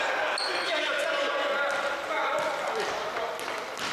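A futsal ball being kicked and bouncing on a wooden sports-hall floor, several sharp thuds, with players calling out, all echoing in the large hall.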